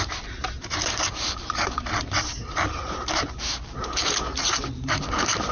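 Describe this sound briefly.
Cardboard being handled: many short, irregular rubbing and scraping clicks.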